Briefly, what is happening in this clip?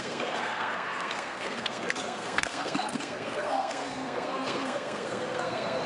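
Sabre fencing action.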